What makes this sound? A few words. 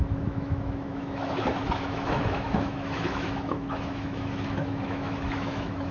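water splashing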